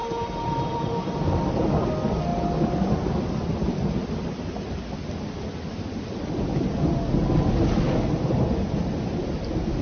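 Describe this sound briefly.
Thunderstorm.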